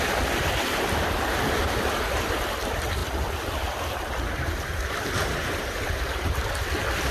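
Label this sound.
sea waves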